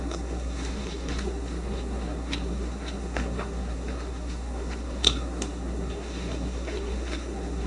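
Close-microphone chewing of rice and sausage: soft, scattered mouth clicks and smacks over a steady low electrical hum, with one sharper click a little past halfway.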